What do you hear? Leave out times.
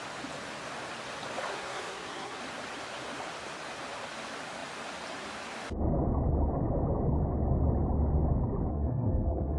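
Shallow river rushing over stones, a steady even hiss.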